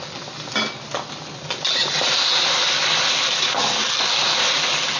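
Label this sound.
frying eggs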